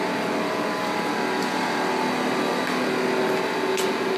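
Steady hum of running machinery, holding several constant tones, with a few faint sharp clicks partway through and near the end.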